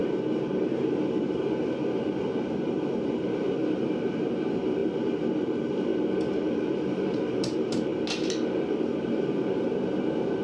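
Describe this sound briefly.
A forge running with a steady rushing noise, with three short runs of light, quick hammer taps on metal.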